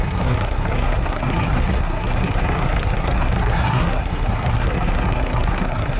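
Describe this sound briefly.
Heavy diesel truck engine running steadily.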